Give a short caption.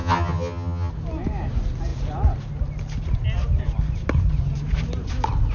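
Pickleball paddles hitting a hard plastic ball in doubles rallies on this and neighbouring courts: sharp pops at irregular intervals, with players' voices in the background.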